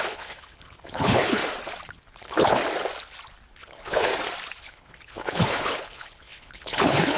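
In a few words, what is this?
water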